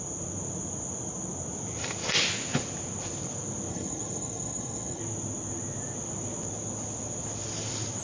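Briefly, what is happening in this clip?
Steady high insect chorus in woodland.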